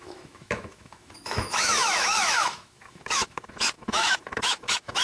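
A cordless drill/driver runs in an M3 screw to a threaded insert in a 3D-printed plastic mold ring. Its motor whine wavers up and down in pitch for about a second. Then comes a quick run of short, sharp clicks.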